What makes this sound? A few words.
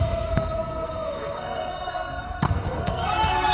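volleyball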